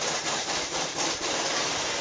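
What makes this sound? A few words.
air tool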